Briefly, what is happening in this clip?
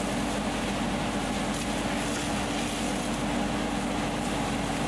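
An engine running steadily under a constant hiss of spray.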